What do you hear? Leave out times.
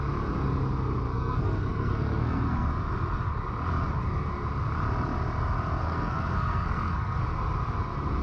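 Honda CRF450RL's 450cc single-cylinder four-stroke engine running as the bike is ridden.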